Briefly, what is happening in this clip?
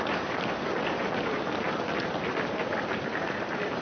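Footsteps of a pack of runners on an asphalt road.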